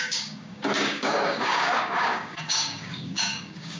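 About four sharp metallic knocks and clicks of a torque wrench and socket on a Ford 302 V8, as the wrench is fitted to the camshaft gear bolt and pulled to torque. The last two ring on briefly.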